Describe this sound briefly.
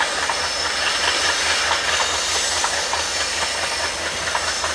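WDM-3A diesel-electric locomotive approaching at the head of a passenger train: a steady, pulsing engine rumble under the hiss and clickety-clack of wheels on the rails.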